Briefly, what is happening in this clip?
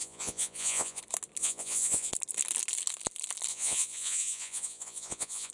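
Crinkly pink plastic blind-bag wrapper from an LOL Surprise doll capsule being crumpled and peeled apart by hand: a steady run of rustling and crinkling with many sharp crackles.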